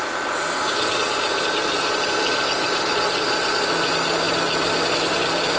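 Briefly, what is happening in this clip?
Electric countertop blender running steadily, its motor whirring as it purées a thick green vegetable-and-herb smoothie.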